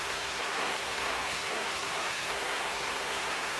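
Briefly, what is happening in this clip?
Tractor-mounted rotary drum mower running while cutting grass, with the tractor running under it: a loud, steady mechanical noise that does not change.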